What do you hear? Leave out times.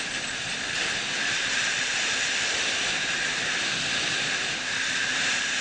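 Yamaha FX SHO WaveRunner's supercharged four-stroke engine pulling away.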